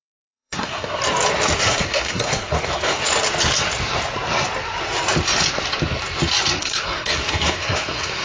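Alaskan Malamute eating dry kibble from a stainless steel bowl: a rapid, irregular run of crunches and clicks that starts about a second in.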